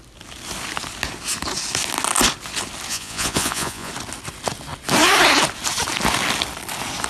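A nylon tote bag being handled: the fabric rustles and there are sharp crinkling clicks, loudest about two seconds in. A zipper on the bag is pulled open about five seconds in.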